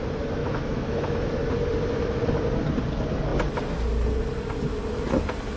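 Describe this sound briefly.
Jeep engine running steadily with a continuous whining tone over its rumble, and a couple of short knocks.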